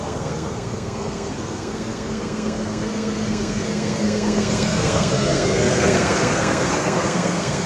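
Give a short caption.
Motor vehicles passing on a nearby road: a continuous engine and traffic noise that swells and fades.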